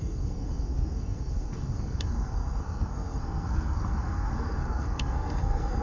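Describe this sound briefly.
Steady outdoor background: a low rumble with a high, steady insect drone over it and a few faint light clicks.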